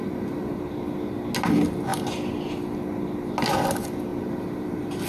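A kitchen knife knocking on a wooden cutting board while slicing tomatoes: two sharp knocks about two seconds apart, with a lighter tap just after the first, over a faint steady hum.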